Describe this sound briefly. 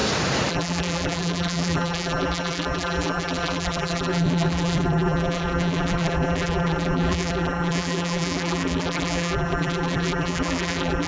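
Steady heavy rain with low rumbles of thunder rolling in and out. There are two short rumbles.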